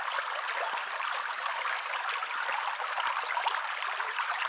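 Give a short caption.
Shallow stream trickling over stones: a steady, even rush of running water.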